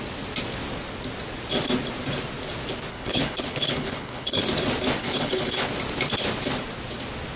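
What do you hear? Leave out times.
Small metal parts clinking and clicking as nuts and washers are handled and fitted onto threaded steel rods and steel shelf brackets.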